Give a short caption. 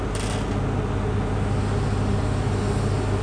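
SNCF BB 22200 electric locomotive pulling a Corail Intercités train slowly out of the station, its motors and cooling fans making a steady hum that grows louder as it goes.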